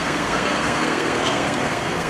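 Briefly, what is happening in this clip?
Steady outdoor background of distant road traffic.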